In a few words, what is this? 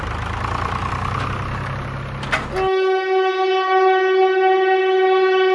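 soundtrack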